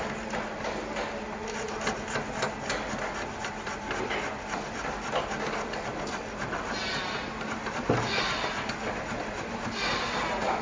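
Hammer blows on a chisel driven into a glued wooden chair joint to knock it apart: a run of irregular sharp taps and knocks, with a few short scraping noises in the second half.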